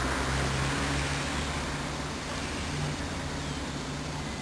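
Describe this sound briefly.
Street traffic noise.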